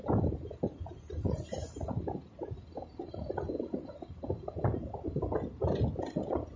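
Wind buffeting the microphone of a moving motorcycle: an uneven, gusting low rumble with no steady engine note standing out.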